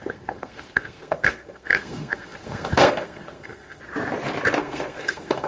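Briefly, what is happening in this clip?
Scattered light clicks and crunches as small firework stars are set by hand into a paper shell half of a shakudama firework.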